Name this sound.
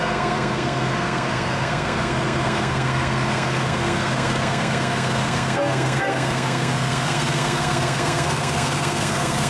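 freight train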